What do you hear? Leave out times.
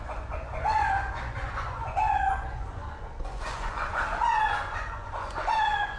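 Chickens calling.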